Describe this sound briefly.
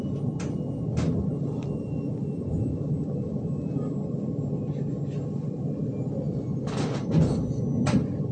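Hyundai Rotem 142N tram running, heard from inside the car: a steady rumble of the wheels on the rails with a faint high motor whine falling slowly in pitch as it slows.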